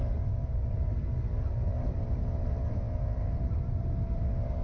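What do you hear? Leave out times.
Motorcycle engine running at a steady cruise, heard from a helmet-mounted camera with wind rushing over the microphone.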